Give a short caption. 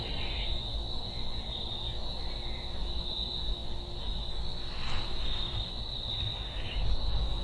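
Crickets trilling in a steady, high, unbroken chorus over an uneven low rumble, with a couple of faint brief rustles.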